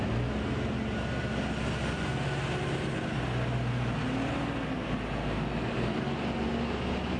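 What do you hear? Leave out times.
Tractor diesel engines working a silage clamp: a Valtra T214's six-cylinder diesel runs hard under load as it pushes up grass, its engine note rising and falling.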